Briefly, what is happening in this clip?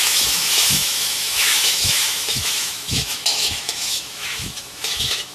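Thinly sliced beef sizzling in hot oil in a steel wok as it is stirred and turned with tongs.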